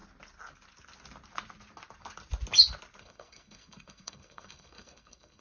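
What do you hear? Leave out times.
Light, irregular clicks and taps.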